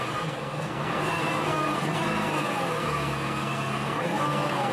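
Kubota L3301 HST tractor's three-cylinder diesel engine working under load as the front loader pushes a large log. The engine note sags and rises, with a whine that rises and falls along with it.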